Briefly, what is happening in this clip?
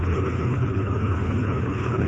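Diesel-electric locomotive of a Thai express freight train, a GE GEA-class engine, approaching: a steady low engine drone with rail noise, slowly growing louder.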